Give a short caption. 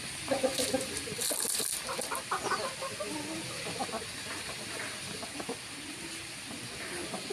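Chickens making low clucking calls.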